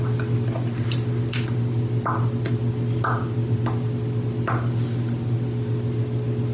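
Soft, irregular taps and clicks of fingernails on a plastic lip gloss tube, about eight in all, some with a short ring, over a faint steady hum.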